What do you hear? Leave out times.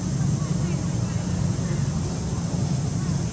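Steady low rumbling outdoor background noise with faint distant voices.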